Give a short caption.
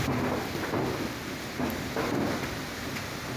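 Cyclone-force wind blowing through trees, a steady rushing noise broken by irregular short knocks and rattles.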